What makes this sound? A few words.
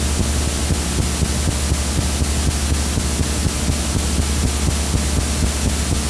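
hum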